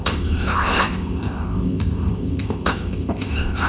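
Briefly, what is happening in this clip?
Metal spoon clinking and scraping against a stainless steel pot of broth in scattered, irregular strokes, over a steady low hum.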